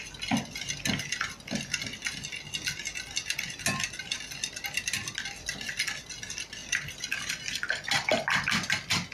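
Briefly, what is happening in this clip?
Wire balloon whisk beating eggs in a ceramic bowl.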